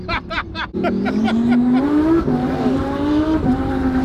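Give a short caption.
Twin-turbocharged Audi R8 V10 accelerating hard through the gears.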